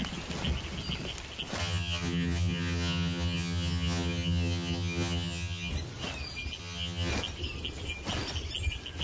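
Outdoor wild ambience: small birds chirping over and over, with a steady low background noise and scattered short clicks and rustles.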